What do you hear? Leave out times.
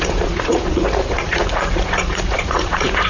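Close-miked biting and chewing of a whole cooked abalone: a steady run of small wet mouth clicks.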